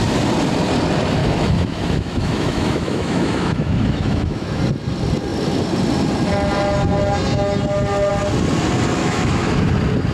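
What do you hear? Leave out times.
A line of large farm tractors (Fendt, John Deere and New Holland) driving past one after another, their diesel engines running under load with tyre noise on the lane.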